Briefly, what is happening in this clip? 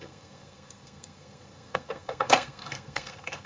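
Small Phillips screwdriver driving screws back into the plastic base of a laptop.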